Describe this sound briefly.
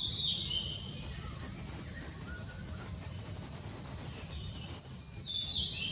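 Forest ambience: a steady high-pitched insect drone.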